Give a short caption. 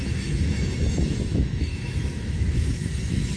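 Loaded freight train of two-bay covered hopper cars rolling steadily past, loud, with a heavy rumble of wheels on rail and a thin high-pitched wheel squeal running over it.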